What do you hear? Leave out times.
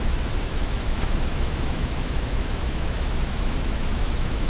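Steady, even hiss of background noise.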